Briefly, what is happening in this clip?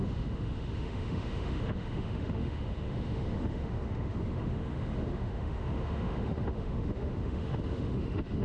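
Wind rushing hard over the microphone of a Suzuki V-Strom 1000 motorcycle riding at road speed, with the V-twin engine running underneath and a faint steady high whine.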